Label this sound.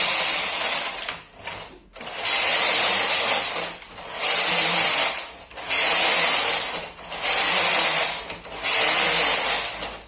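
knitting machine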